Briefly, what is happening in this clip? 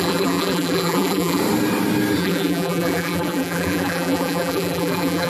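Cast stretch film production line running: a steady industrial hum of motors and rollers with several constant whining tones held throughout.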